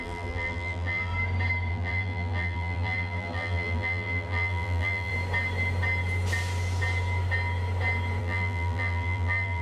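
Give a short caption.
VIA Rail F40PH-2 (GPA-30H) diesel locomotive drawing slowly into the station, its engine rumbling steadily and growing louder as it comes near.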